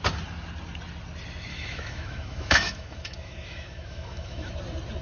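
Axe blows striking a tow truck's wheel-lift rigging: a light hit just after the start and a hard, loud hit a little under three seconds in. A steady low engine rumble, from a vehicle idling close by, runs under the hits.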